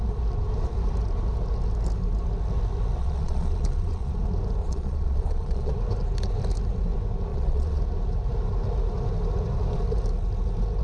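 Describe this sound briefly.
Wind buffeting the microphone of a bicycle-mounted action camera while riding, a steady low rumble, with scattered light clicks throughout.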